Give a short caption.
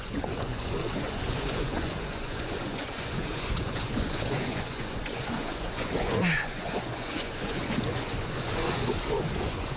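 River current rushing and splashing around a kayak, with kayak paddle blades dipping into the water and wind buffeting the microphone.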